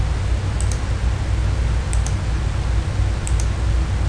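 A computer mouse clicking three times, about 1.3 seconds apart, each click a quick pair of ticks, over a steady low hum.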